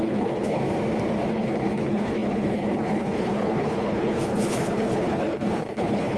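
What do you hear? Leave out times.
Singapore MRT Circle Line metro train running at speed through a tunnel, heard from inside the front car: a steady rumble with a constant hum.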